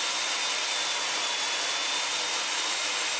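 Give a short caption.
Electric diamond core drill on a rig stand, its motor running steadily with a high whine that wavers slightly in pitch as the water-fed core bit cuts into a tiled floor.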